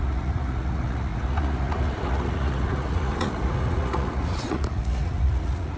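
HO-scale brass Union Pacific 4-8-4 model locomotive and tender running over rail joints and a dual-gauge turnout: a handful of light, irregular clicks from the wheels over a steady low rumble.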